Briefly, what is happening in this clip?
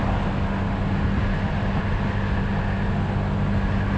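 2020 Yamaha SMax scooter's 155 cc single-cylinder engine running steadily at cruising speed, with road noise.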